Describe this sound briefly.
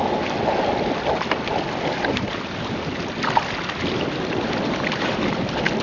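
Wind on the microphone and choppy lake water slapping against a kayak hull.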